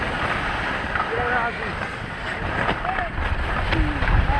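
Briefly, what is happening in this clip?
Skis and a rescue toboggan hissing and scraping over packed snow at speed.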